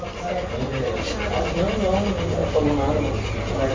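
A pit bull panting quietly.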